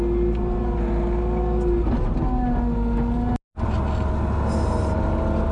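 Skid loader engine running, heard from inside the cab, with a whine that slowly rises and falls in pitch over a steady low rumble. It drops out for an instant about two-thirds of the way through, at an edit, then carries on.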